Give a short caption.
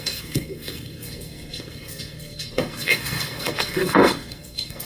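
Kitchenware clattering on a counter: three sharp knocks.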